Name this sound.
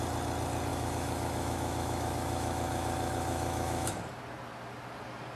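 air compressor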